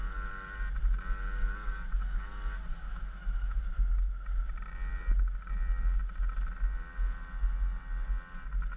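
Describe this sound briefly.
Dirt bike engine running hard, its pitch rising and falling repeatedly as the rider accelerates and shifts, with heavy wind buffeting on the helmet-mounted microphone.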